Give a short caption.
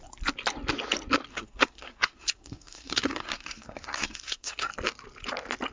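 Close-miked chewing of steamed lobster meat: a dense run of small clicks and smacks from the mouth.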